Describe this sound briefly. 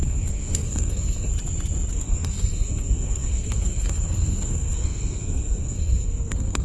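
Night insects such as crickets keep up a continuous, steady high-pitched trill. Scattered faint clicks come through it.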